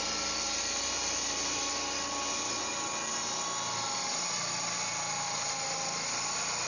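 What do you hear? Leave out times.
Small Kawasaki engine of a home-made wheel loader running steadily at an even speed while the machine drives through snow.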